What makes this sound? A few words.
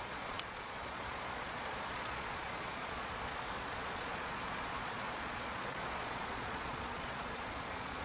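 insects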